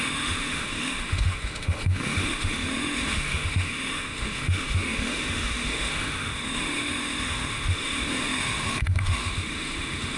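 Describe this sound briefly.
Enduro motorcycle engine heard from the rider's own bike, revving up and down as it is ridden over a rough dirt trail.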